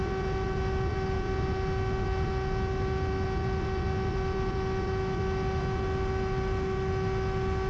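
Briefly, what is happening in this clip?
Electric motor and propeller of a Ritewing Mini Drak flying wing at steady cruise, a constant droning whine with a rush of wind underneath, picked up by the camera on the plane.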